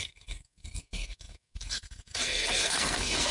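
Cardboard scraping and rubbing as the flap of a cardboard box is folded down and pressed shut: short scratchy sounds with quiet gaps at first, then steadier rubbing from about halfway.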